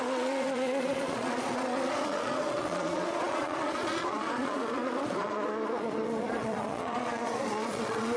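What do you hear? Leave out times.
Several Buggy1600 autocross buggies racing together on dirt, their engines revving up and down over one another as they accelerate through a corner.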